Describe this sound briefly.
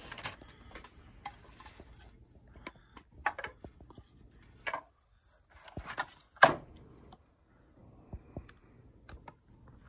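Handling of hard plastic PCGS coin slabs and their plastic slab box: scattered clicks and clatters as slabs are stacked and the box is knocked on the counter, with a knife cutting along the box's seal. A few sharp knocks stand out.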